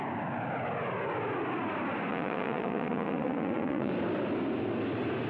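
Jet bomber's engines passing, a loud steady rush with a hollow sweeping tone that falls and then rises again.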